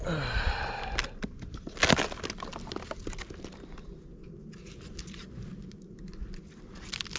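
A knife prying a long slab of dry, rotten wood off a dead tree stump: crackling and tearing as the wood splits away, with one sharp crack about two seconds in, then lighter scattered crunching and snapping.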